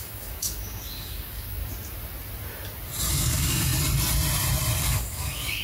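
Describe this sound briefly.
Craft knife drawn along a ruler, slicing through cardstock: a few faint clicks as the blade is set.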